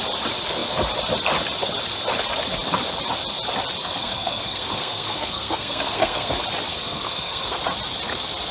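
A dog splashing as it bounds and swims through a shallow creek: many quick, irregular splashes over a steady high hiss.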